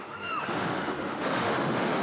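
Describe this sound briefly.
Seabirds calling over and over in short arched cries.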